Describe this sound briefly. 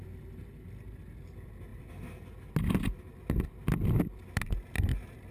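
Turner T-40 light aircraft's piston engine and propeller running steadily, heard from inside the cockpit.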